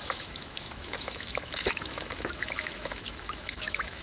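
Hands squelching and splashing through wet mud and shallow muddy water: an irregular string of wet splats, drips and trickles.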